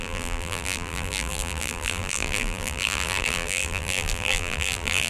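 Scissors cutting through the top of a shiny plastic resealable snack pouch: a run of short, irregular snips, with the packaging crinkling as it is held.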